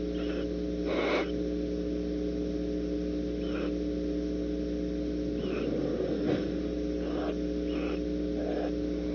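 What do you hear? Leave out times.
Steady electrical hum from a nest-box camera's audio line.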